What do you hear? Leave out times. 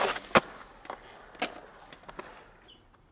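Skateboards rolling on concrete with repeated sharp clacks of boards popping and landing.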